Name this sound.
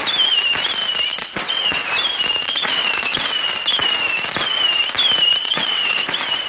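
firework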